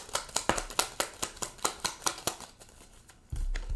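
A deck of tarot cards shuffled by hand: a quick run of crisp clicking snaps, about seven a second, that dies away after about two and a half seconds. A short low bump follows near the end.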